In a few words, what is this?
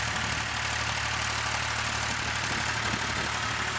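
tractor engine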